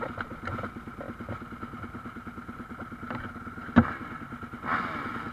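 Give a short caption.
Motocross bike engines running at idle, a steady hum throughout.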